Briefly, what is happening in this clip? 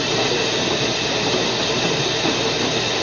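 Steady industrial noise: a dense, unchanging hiss with faint steady tones running through it.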